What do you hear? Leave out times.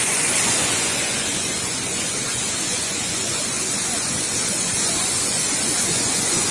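Waterfall and mountain stream rushing over boulders.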